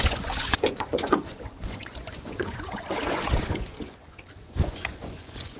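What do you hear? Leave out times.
Shallow water lapping and splashing at the shore, with scattered light knocks and small splashes.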